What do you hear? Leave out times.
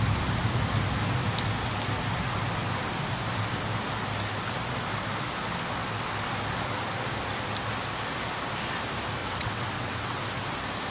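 Steady rain falling.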